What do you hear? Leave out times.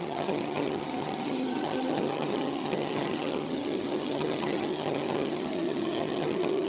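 A ten-car JR Central 383 series limited express electric train pulling out past the platform, running with a steady whine and clattering wheels.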